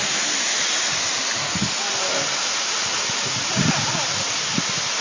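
Steady rushing hiss of a waterfall plunging into a pool. Faint, brief voices come through a few times.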